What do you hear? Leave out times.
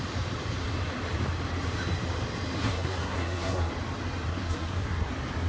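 Double-stack intermodal container train passing at track speed: a steady rolling noise of the well cars' wheels on the rails.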